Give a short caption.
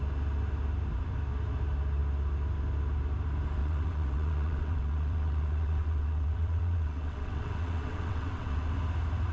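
A vehicle driving, making a steady low rumble of engine and road noise.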